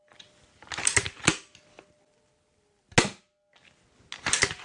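Steambow Stinger II repeating crossbow with an all-aluminium CNC-milled stock and metal magazine, shooting off 75 lb limbs. The fore-end is cycled with a quick series of clacks about a second in to cock and load a bolt, a single sharp shot cracks just past three seconds, and a second round of cocking clacks comes near the end. A faint metallic ringing hangs on between the strokes.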